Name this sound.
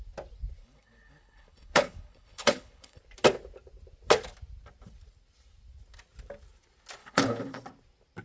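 chopping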